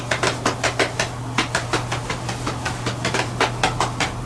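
Light, sharp clicks and taps, irregular at several a second, over a low steady hum.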